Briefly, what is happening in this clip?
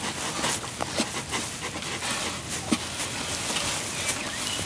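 European badgers moving about in their burrow: soft scratching and rustling, with a few brief high squeaks.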